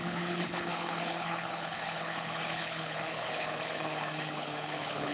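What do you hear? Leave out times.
Pulling tractor's diesel engine running hard under full load as it drags a weight-transfer sled, a loud steady drone.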